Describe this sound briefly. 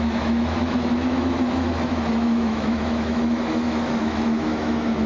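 John Deere pulling tractor's engine running loud under full load down the track.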